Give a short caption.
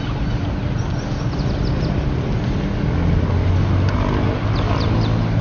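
Outdoor ambience.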